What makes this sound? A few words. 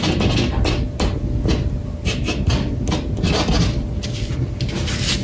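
pastel on paper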